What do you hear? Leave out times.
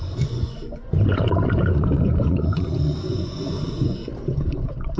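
Scuba regulator breathing underwater.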